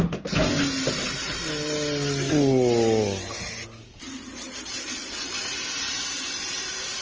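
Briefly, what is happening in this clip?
Pressurised carbonated soft drink hissing as it sprays out of punctures in plastic bottles.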